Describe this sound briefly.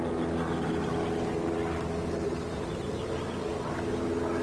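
Steady hum with several held tones, the electric propeller motor of a YSI EcoMapper autonomous underwater vehicle running on the surface as it heads away.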